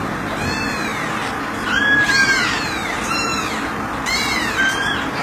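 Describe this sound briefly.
Very young kittens mewing.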